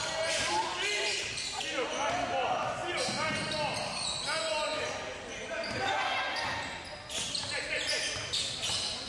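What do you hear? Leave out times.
A basketball being dribbled and bouncing on a hardwood gym floor amid players' and spectators' shouting and chatter, echoing in a large hall. Late on, a short high whistle sounds.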